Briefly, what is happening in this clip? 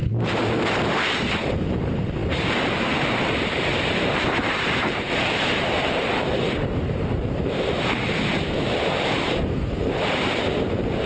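Airflow rushing over a GoPro's microphone during wingsuit freefall.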